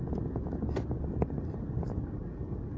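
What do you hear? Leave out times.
Car cabin noise while driving on a wet road: a steady low rumble of engine and tyres.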